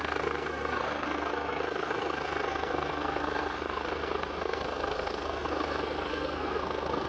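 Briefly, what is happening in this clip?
Helicopter flying low overhead and descending toward its landing spot, its rotor and turbine engines making a steady loud drone with low humming tones.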